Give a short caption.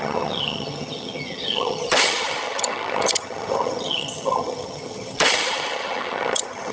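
Rock Island Armory M200 .38 Special revolver firing 158-grain full-metal-jacket rounds.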